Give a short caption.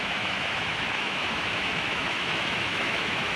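Steady rush of rain and fast-flowing floodwater from a rain-swollen mountain stream, with a few sharp clicks now and then.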